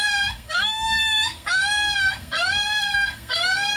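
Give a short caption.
Puppy whining.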